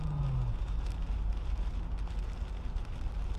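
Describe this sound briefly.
Steady noise inside a 2010 Toyota Camry's cabin as it drives on a wet highway in rain: tyre hiss on the wet road and rain on the windshield over a low drone.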